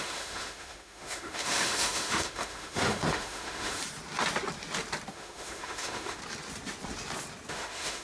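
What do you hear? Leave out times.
Pop-up play tent's nylon fabric rustling and flapping as it is unfolded and set up, with a handful of sharp taps and knocks along the way.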